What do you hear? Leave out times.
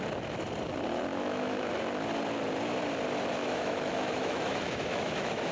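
Dirt bike engine running under way, its revs rising and falling with the throttle, over a steady rush of wind noise.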